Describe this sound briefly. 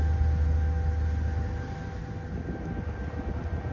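Ferry's engines running.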